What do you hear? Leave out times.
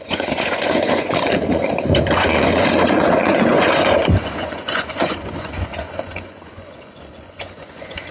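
Ice skate blades scraping and crunching over rough lake ice, with many small clicks.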